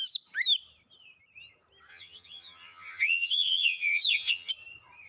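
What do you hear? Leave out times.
Oriental magpie-robin singing loud phrases of sweeping whistles mixed with sharp clicks.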